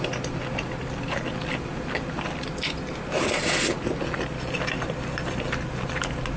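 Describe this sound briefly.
Close-miked eating sounds.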